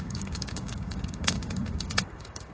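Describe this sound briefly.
Open wood campfire crackling, with many irregular sharp snaps and pops.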